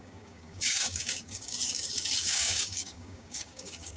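Packaging being torn and rustled: a sharp rip about a second in, then a crinkling rustle lasting about two seconds.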